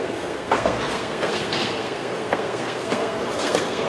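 A steady rushing background noise, with a few faint clicks and knocks scattered through it.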